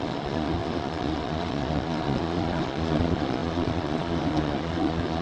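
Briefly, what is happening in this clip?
Steady rush of wind and road noise from road bikes riding at about 34 km/h, heard through a bike-mounted action camera's microphone.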